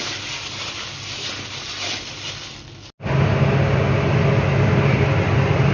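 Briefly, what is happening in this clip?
Hands mixing spiced meat in a metal bowl.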